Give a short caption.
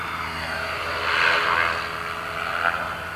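Electric RC helicopter (Align T-Rex 550) and RC planes in flight, their motors and rotors whining steadily.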